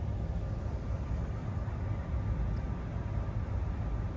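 Ferry underway: a steady low rumble of its engines mixed with wind across the open deck, with a faint steady whine above it.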